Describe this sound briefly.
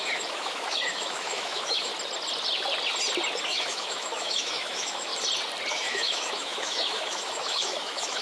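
Stream water rushing and gurgling over rocks in a steady wash, with small birds chirping over it throughout.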